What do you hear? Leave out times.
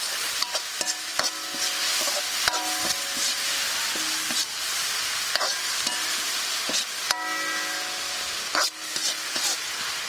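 Sliced chillies, onion and aromatics sizzling in hot oil in a metal wok, with a spatula scraping and knocking against the pan as it stirs.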